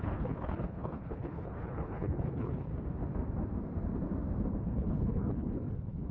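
A loud, steady rumble, heaviest in the low range, that starts suddenly.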